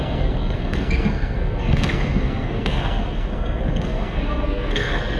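Busy indoor badminton hall: sharp racket-on-shuttlecock hits from several courts, about once a second or so, over a steady hubbub of many players' voices, with the reverberation of a large gym.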